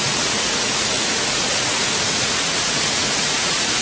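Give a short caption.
Steady, even hiss of static-like noise with no rhythm or events in it.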